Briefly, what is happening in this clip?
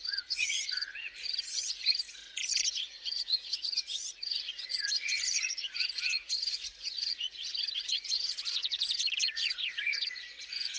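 A chorus of many birds singing and chirping at once, over a steady high pulsing insect trill.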